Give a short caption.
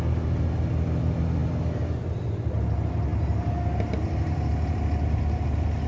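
Abra's diesel engine running steadily, a low drone.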